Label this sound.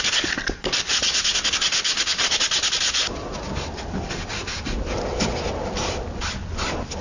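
sandpaper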